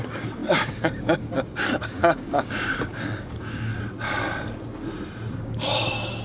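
A swimmer breathing hard with gasps as he catches his breath, over scattered knocks and clatter and a low steady hum.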